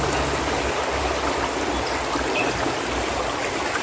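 Shallow rocky stream running steadily over stones.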